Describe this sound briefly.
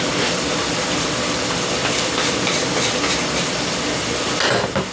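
A spoon stirring and scraping through sizzling food in a cooking pot, working in a spoonful of beef bouillon paste, with frequent clinks against the pot.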